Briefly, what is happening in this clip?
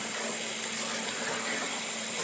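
Waterjet cutter's high-pressure jet cutting a metal panel: a loud, steady hiss over a low hum.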